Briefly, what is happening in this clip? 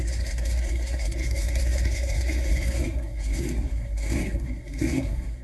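A car engine running loudly and steadily.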